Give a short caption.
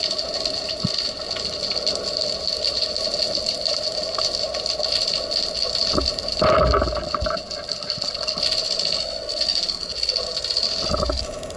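Underwater ambience heard through a camera housing on a speargun.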